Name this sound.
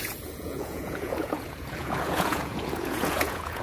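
waves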